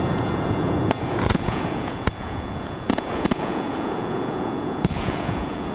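Aerial firework shells bursting: about six sharp bangs at irregular intervals over a steady background of noise.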